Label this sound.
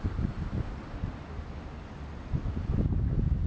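wind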